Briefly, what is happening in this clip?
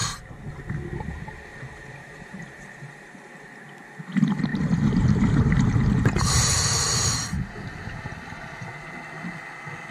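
Scuba diver breathing through a regulator underwater.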